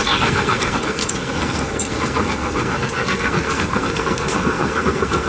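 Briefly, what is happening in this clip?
German shepherd panting quickly and steadily.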